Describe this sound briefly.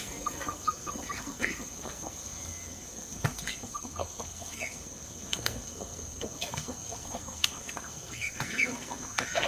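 Chickens clucking now and then, faint.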